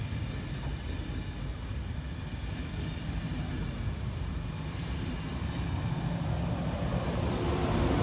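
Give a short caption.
InterCity 225 express of Mark 4 coaches running past at speed: a steady rumble of wheels on rail.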